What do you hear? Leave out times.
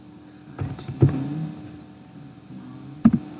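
A few sharp clicks of a computer keyboard and mouse.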